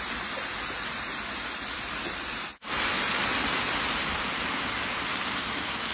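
Foil-wrapped fish packets sizzling on a hot griddle: a steady, even hiss that briefly cuts out about two and a half seconds in.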